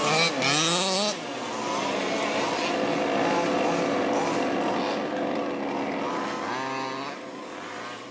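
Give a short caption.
Several fifth-scale petrol RC cars' small two-stroke engines racing together, their pitch repeatedly rising and falling as the cars accelerate and slow for the corners.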